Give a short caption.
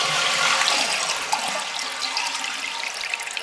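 Eljer Patriot toilet tank refilling after a flush: water from the fill valve and refill tube pours and splashes onto the bottom of the emptied tank.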